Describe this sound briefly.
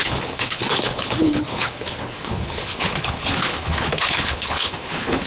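Aluminum foil tape being torn, handled and pressed onto a foil-lined air-conditioner duct: irregular crinkling with light ticks and taps.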